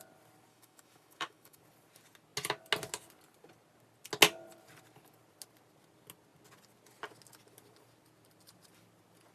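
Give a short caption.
Hands peeling small foam adhesive pads (mini dimensionals) from their sheet and fitting them to a die-cut paper sheep.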